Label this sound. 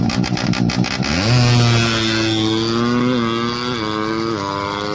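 motorcycle engine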